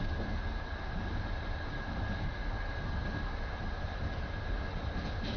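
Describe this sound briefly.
Steady low rumble of an old compartment sleeping car on a moving passenger train, heard from inside the carriage. A few brief higher rattles come now and then, over a faint steady high tone.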